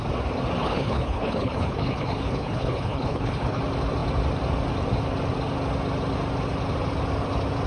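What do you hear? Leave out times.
Scania R440 truck's 13-litre straight-six diesel engine running steadily, powering the hydraulic Hiab crane as its boom unfolds.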